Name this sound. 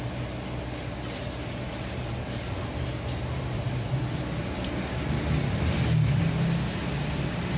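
hum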